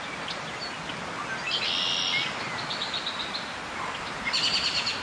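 Songbirds calling: three short calls of rapid repeated high notes, about two seconds in, a fainter one about three seconds in, and another near the end, over a steady outdoor hiss.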